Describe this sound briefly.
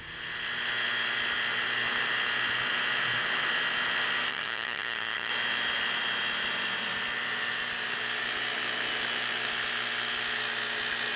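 Paramotor engine and propeller running steadily at a high drone, heard close up from the onboard camera with wind rush over the microphone.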